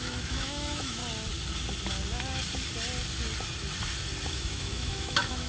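Diced pork belly and curry paste sizzling in a wok while a wooden spatula stirs and scrapes it around, with one sharp knock near the end.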